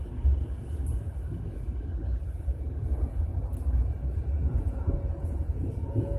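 Running noise of an E233-series electric commuter train heard from inside the front car: a steady low rumble of wheels on rail. A faint steady whine comes in about two-thirds of the way through. The first wheel clacks over rail joints start right at the end.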